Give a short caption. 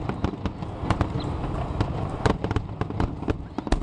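Aerial fireworks shells bursting in a rapid, unbroken barrage: many sharp bangs and crackles overlapping over a low rumble.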